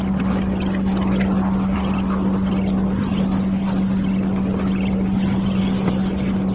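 A steady low hum, with faint rubbing and rustling as a gloved hand spreads lube around the seal bores inside an aluminium transmission case.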